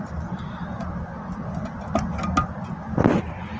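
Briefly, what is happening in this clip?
Light taps and clicks of a cat and kitten scuffling on concrete blocks.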